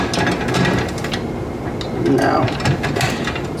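A few light clicks and knocks of a small decorative lantern being handled and tried inside a basket, scattered across a few seconds with the sharpest click at the very start.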